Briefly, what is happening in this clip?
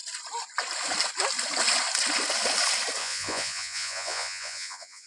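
Two people's feet splashing as they run through shallow stream water.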